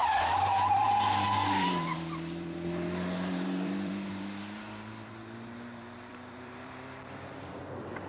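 Talbot Solara squealing through a bend for about two seconds, then its engine pulling away, the note rising steadily as it accelerates and growing fainter.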